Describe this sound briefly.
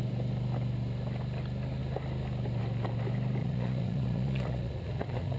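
Four-wheeler ATV engine running up close, its pitch rising and falling in slow waves as the throttle opens and closes over a rough trail.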